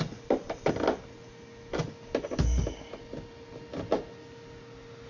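Clicks and knocks of hands handling an Ensoniq ASR-10 sampler keyboard's panel and cables, about nine in the first four and a half seconds with a dull thump near the middle, over a steady hum.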